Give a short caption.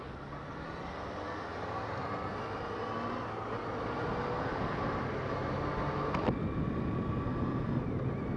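Motorcycle engine running faintly, rising in pitch several times as it pulls away and gathers speed.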